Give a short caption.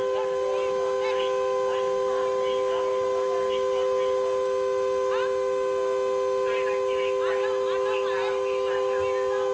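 A car horn sounding continuously on two steady notes from the burning car, never letting up. Short high chirps and squeals come and go over it.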